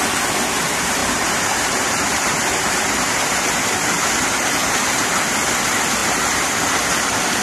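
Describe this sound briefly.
Waterfall pouring into a rock pool: a steady, even rush of falling and splashing water.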